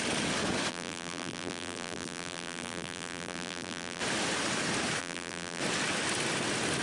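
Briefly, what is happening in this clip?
Heavy surf breaking on the beach in a steady rush, blown by strong wind.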